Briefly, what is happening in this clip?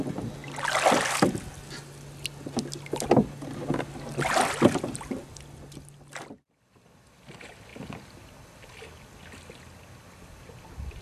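Oars of a small rowboat dipping and pulling through the water.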